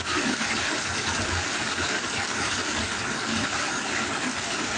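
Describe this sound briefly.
Heavy rain pouring down steadily onto a flooded yard and puddles: an even, continuous hiss that does not let up.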